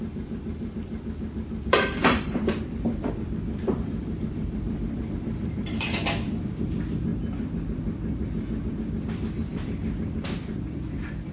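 Stainless steel cookware clinking: a couple of sharp metallic knocks about one and a half seconds in, then a few lighter taps, and a short hiss a little after the middle, over a steady low hum.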